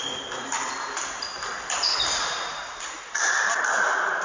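Table tennis rally: the ball clicking off bats and the table in quick succession, each knock with a short ringing ping. A louder hiss lasting about a second comes near the end.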